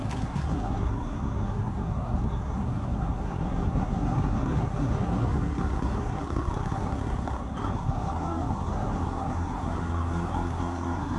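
Honda Monkey 125 single-cylinder engine running while riding, under heavy wind rush on the microphone. About two-thirds through, the engine's note becomes steady and clearer.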